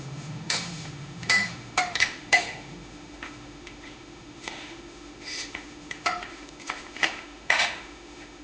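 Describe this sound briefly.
Stainless-steel kitchenware clinking and knocking.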